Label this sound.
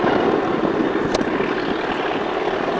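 diesel locomotive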